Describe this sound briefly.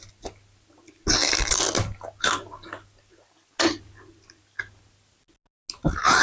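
Peeled sugarcane being bitten and chewed close to a clip-on microphone.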